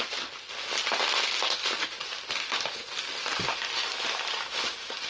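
Plastic bubble wrap crinkling and rustling as it is pulled and torn at by hand, with many small sharp clicks. The wrap is tough and resists tearing.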